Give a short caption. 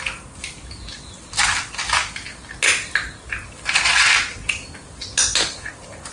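A cat chewing and crunching its food.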